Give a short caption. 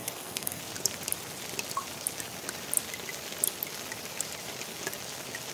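Steady rain falling on the water of a garden pond: a soft, even hiss broken by many sharp individual drop ticks.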